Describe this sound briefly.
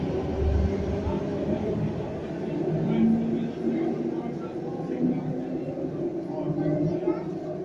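A Sydney Trains Waratah double-deck electric train departs an underground platform, its traction motors whining and rising in pitch as it accelerates away into the tunnel. The wheels rumble beneath the whine, and the sound echoes off the station's tunnel walls.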